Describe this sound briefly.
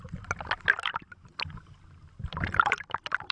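Scuba diver's exhaled breath bubbling out of the regulator underwater.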